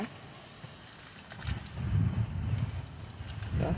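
Wind gusting on the microphone: a low, uneven rumble that starts about halfway through and grows louder, with a few faint clicks just before it.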